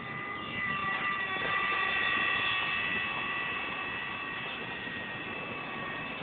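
RC Snoopy Red Baron model plane's motor whining in flight. The steady high whine swells to its loudest about two seconds in, then fades a little and drops slightly in pitch near the end as the plane passes.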